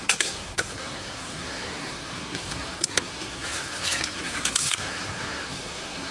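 Stainless-steel camping kit being handled, a vacuum flask among it: a few sharp clicks and clinks in the first half, then a longer rasping, scraping stretch a little past the middle.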